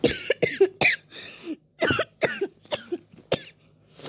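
A person coughing in a rapid fit of about ten short, harsh coughs.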